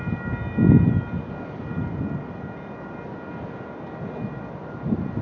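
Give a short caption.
Grade-crossing warning bells ringing steadily, several tones at once, as a Metra F40PH-2 diesel locomotive approaches.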